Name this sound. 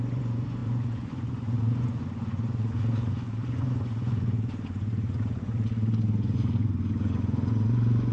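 motorcycle engine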